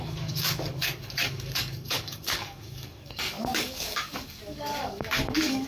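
Knife strokes cutting into a fresh bamboo shoot as it is peeled: a run of sharp cuts about three a second for a couple of seconds, then a few scattered strokes, over faint background voices.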